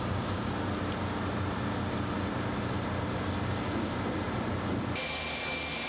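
Steady machinery drone of a concrete batching plant in operation, with a low hum. About four and a half seconds in it changes abruptly to a different steady plant hum with a thin high-pitched whine.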